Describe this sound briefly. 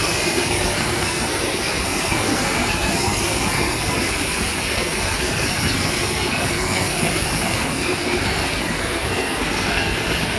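Steady industrial noise of a robotic spray-painting line running, with the robot arms spraying parts on a conveyor.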